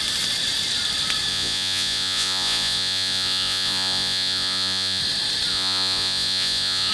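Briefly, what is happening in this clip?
Forest ambience.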